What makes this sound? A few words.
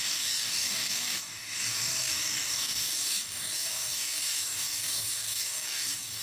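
angle grinder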